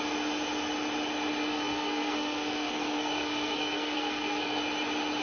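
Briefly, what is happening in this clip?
Log-hollowing woodworking machine running steadily: a constant motor hum under a loud hiss that shifts slightly a couple of times.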